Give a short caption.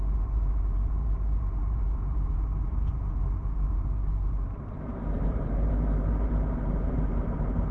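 Steady cabin noise of an Airbus A310-300 in flight, heard from a window seat beside the engine: a low jet-engine drone and airflow rumble.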